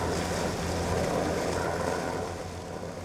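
A boat's engine running steadily, with water noise over it; it eases off a little near the end.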